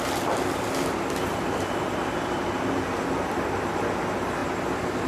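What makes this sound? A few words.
machine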